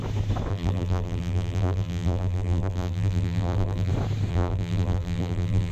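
Wind buffeting the microphone in irregular gusts, over the steady low hum of a boat's engine.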